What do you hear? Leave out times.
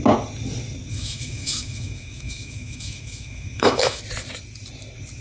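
Sharp clicks from kitchen handling.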